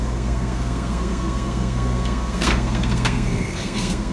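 Steady low hum of the RV's running equipment, with two light knocks about two and a half and three seconds in.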